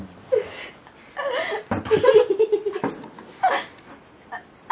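People laughing in short bursts, with brief wordless exclamations, and a couple of knocks from the phone being grabbed and handled.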